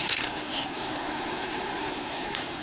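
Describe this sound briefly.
Crinkly red baseball-card pack wrapper being crumpled and torn open by hand.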